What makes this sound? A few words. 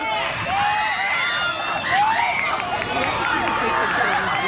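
starting gun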